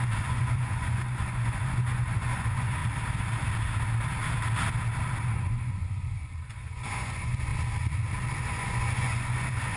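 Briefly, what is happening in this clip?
Road vehicle driving at speed.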